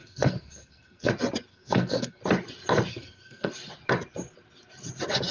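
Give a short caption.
Cleaver slicing raw beef on a round wooden chopping board.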